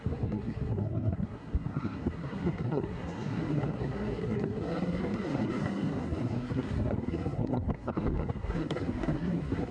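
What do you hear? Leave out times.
NJ Transit bilevel passenger coaches rolling past close by: a steady, loud rumble of steel wheels on rail.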